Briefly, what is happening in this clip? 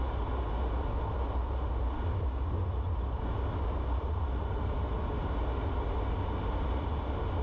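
Motorcycle on the move.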